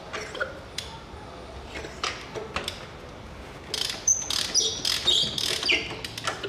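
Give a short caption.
Ratchet wrench with a long extension and spark-plug socket clicking in clusters as the spark plugs are loosened and taken out of the Toyota Camry's 2.5-litre engine, with light metallic clinks of the socket and plugs.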